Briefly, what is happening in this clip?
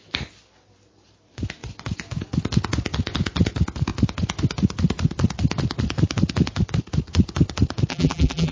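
Percussive massage.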